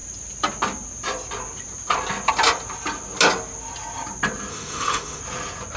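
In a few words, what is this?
camp stove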